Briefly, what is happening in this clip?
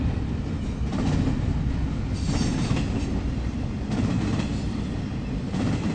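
Intermodal freight train cars rolling past: a steady rumble of steel wheels on the rails with repeated clacks.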